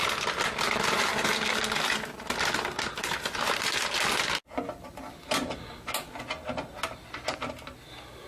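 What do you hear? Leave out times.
Clicking, rattling handling noise as a replacement furnace control board and its wiring are fitted into the furnace's sheet-metal cabinet.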